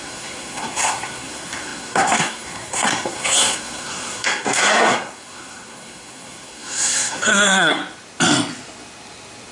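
Small steel bar pieces being handled on a workbench: short knocks and scrapes as they are picked up, slid and set down, with a scriber scratching along the metal. The loudest sound is a drawn-out scrape with a wavering pitch about three quarters of the way in.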